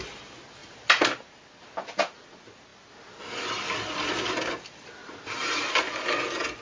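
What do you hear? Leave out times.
Pencil scratching along a wooden board in several strokes, with a few light knocks from handling the wood.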